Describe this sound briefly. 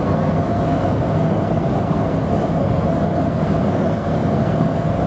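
Steady drone of a de Havilland Canada DHC-6 Twin Otter's two turboprop engines and propellers in cruise, heard from inside the passenger cabin: a loud, even hum with a low steady tone and a higher steady tone above it.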